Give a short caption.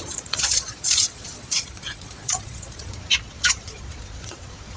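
Sparse light raindrops ticking at irregular intervals, about a dozen small taps, over a faint steady low hum.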